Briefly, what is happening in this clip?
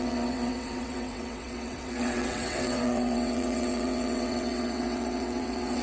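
CNC machining center's spindle running with an end mill cutting a wooden casting pattern: a steady whine under the rasp of the cut, which grows louder several times as the tool bites into the wood.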